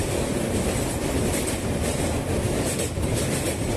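Passenger train running over a riveted steel girder bridge, heard from on board: a loud, steady noise of the wheels on the rails.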